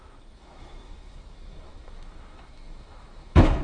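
A caravan's Thetford fridge-freezer door shut with a single thud about three and a half seconds in, after a few seconds of low, quiet rumble.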